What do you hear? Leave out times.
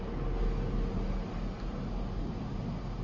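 Steady low rumbling background noise, even and unbroken throughout, with no distinct crunches or knocks standing out.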